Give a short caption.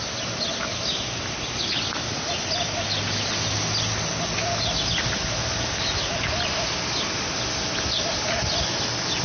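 Pop-up lawn spray sprinklers watering turf, a steady hiss of many spray heads, with scattered short high chirps throughout.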